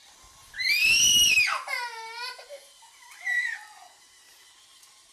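A toddler's angry scream, loud and high-pitched, rising then falling, followed by a wavering, falling cry and a shorter cry about three and a half seconds in.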